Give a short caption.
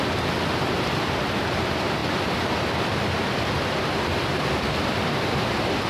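Steady rush of a fast-flowing river running over rocks and through small rapids.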